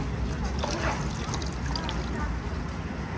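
Gloved hands handling marinated meat, with soft wet squelches and drips of marinade as pieces are lifted from the tub and pressed onto the pile in a large cauldron, over a steady low outdoor rumble.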